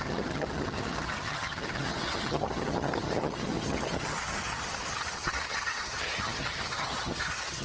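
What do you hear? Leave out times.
Wind rushing over the camera's microphone while moving fast downhill, mixed with the hiss and scrape of sliding over snow.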